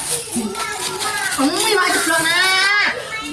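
Speech: high-pitched voices talking, too unclear for words to be made out, with a longer rising-and-falling call in the second half.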